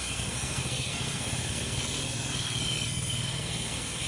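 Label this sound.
motor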